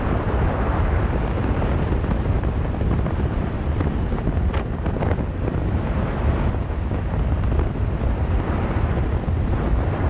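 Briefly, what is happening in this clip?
Wind rushing loudly and steadily over the microphone of a sport motorcycle riding at road speed, with the motorcycle's running mixed in underneath.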